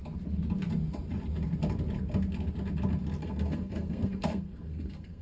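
A screwdriver turning a Phillips screw out of a shower valve handle: a run of small, irregular metal clicks and ticks, with a sharper click about four seconds in.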